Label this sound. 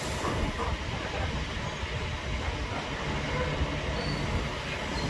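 freight train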